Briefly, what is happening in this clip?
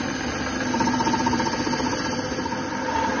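Mini lathe running with a steady whine of several tones as a carbide-insert tool faces and turns aluminium bar stock.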